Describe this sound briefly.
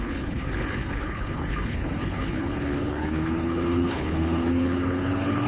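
Snowmobile engine running under throttle.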